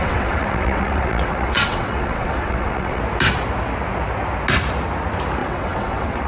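Sledgehammer tapping a steel splitting wedge into a log round: three sharp strikes over about three seconds, setting the wedge before the full swings.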